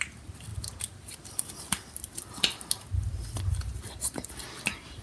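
Pink slime being stretched and squeezed in the hands, giving faint, irregular sticky clicks and small snaps. A low rumble comes in about two and a half seconds in.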